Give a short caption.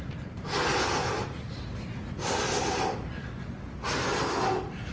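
A man breathing hard from exertion while throwing fast punches in place.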